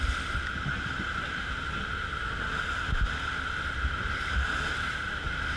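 Rigid inflatable speedboat under way: a steady engine note with water rushing along the hull and wind on the microphone, and a few low thumps about three seconds in.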